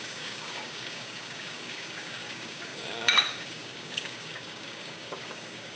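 Steady sizzling hiss of hot cooking oil, with a single light clink about three seconds in.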